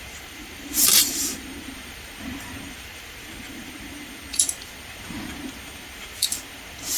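Small clicks from watercolour painting tools at the desk: one sharp click about half a second in, two fainter ticks later, and a brief soft scrape near the end.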